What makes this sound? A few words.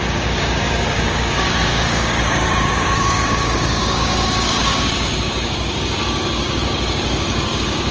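lawn mower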